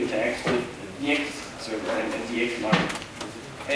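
A man speaking, with two sharp knocks or clacks, one less than a second in and a louder one about three seconds in.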